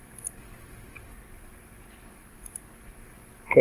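A few faint computer mouse clicks over quiet room tone: one about half a second in and a close pair near three seconds.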